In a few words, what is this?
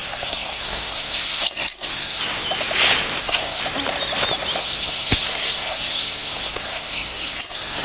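fieldfare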